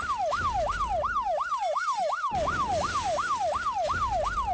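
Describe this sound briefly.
Police car siren wailing in a fast, even rise-and-fall yelp.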